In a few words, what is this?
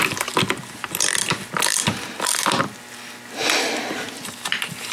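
ratchet wrench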